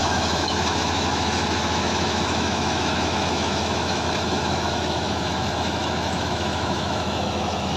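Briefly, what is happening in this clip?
Mahindra Novo 605 DI 4x4 tractor's diesel engine running steadily under load, driving a PTO straw reaper whose rotor and blower add a rushing whir as it chops stubble into bhusa.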